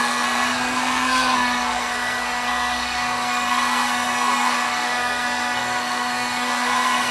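A 1500-watt dual-temperature heat gun running steadily: a steady fan-motor hum under a rush of blown air, warming taillight tint film to set it.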